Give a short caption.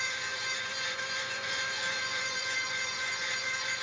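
Dremel rotary tool running at a steady high whine, its small abrasive bit grinding a steel part held in locking pliers, with the scratchy rasp of stone on metal.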